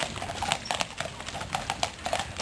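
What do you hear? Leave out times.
Hooves of a four-horse team clip-clopping steadily as the horses pull a coach, first on cobblestones and later on a paved road.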